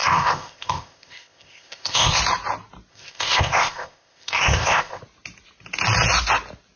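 A kitchen knife slicing through a raw fennel bulb and onto a wooden cutting board. It makes about six crisp, crunchy cuts, roughly one a second, each ending in a dull knock on the board.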